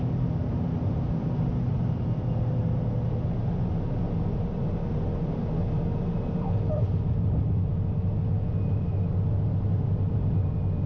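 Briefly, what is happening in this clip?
Cessna 208B Caravan's PT6A turboprop engine and propeller running steadily during the landing rollout, heard from inside the cockpit as a loud drone with a faint high whine.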